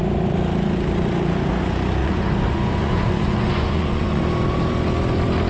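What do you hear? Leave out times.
Rental go-kart engine running hard, heard from on board the kart.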